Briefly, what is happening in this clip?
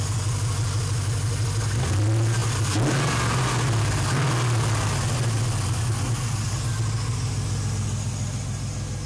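2001 Camaro Z28's LS1 V8, breathing through Flowtech headers and Y-pipe and an LS6 intake with K&N filter, idling steadily.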